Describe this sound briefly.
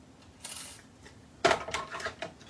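Clear plastic cutting plates of a die-cutting machine clicking and knocking as they are handled and stacked.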